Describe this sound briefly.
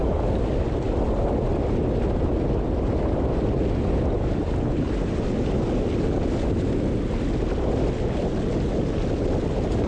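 Strong wind buffeting the microphone over water rushing along the hull of a Catalina Capri 22 sailboat heeled and moving fast under sail. A steady noise with no breaks.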